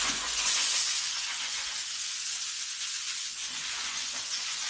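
Pressurised jet hissing steadily at a motorcycle's front disc-brake caliper, starting abruptly.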